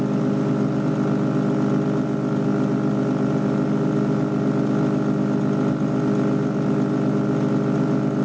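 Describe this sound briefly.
Aliferrari Tucano ultralight's piston engine and propeller, heard from inside the cockpit, running at a steady note on final approach.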